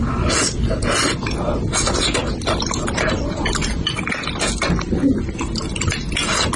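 Close-up eating sounds: chopsticks clicking and clattering against a metal bowl, with quick, irregular wet mouth noises of eating spicy braised bighead carp.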